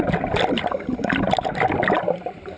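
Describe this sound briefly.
A scuba diver breathing through a regulator.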